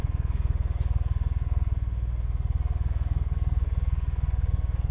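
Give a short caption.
Narrowboat's diesel engine idling steadily, a low, even running note, while the boat is being moored.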